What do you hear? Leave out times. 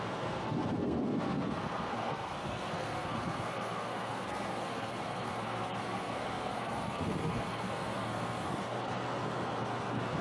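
International DT530 8.7-litre inline-six turbo diesel of a digger derrick truck running steadily and loudly.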